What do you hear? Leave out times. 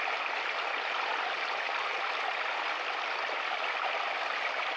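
Small rocky stream tumbling down a little cascade over stones, a steady, unbroken rush and trickle of water.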